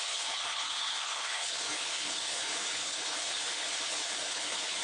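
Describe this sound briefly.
Belt grinder running, with a high-carbon steel knife blade being ground against the belt.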